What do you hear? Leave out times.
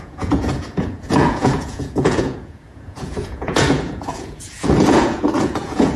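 Plywood panels knocking and scraping against each other as a slotted back wall is worked down over hooks and tabs: a handful of short wooden knocks with rubbing between them.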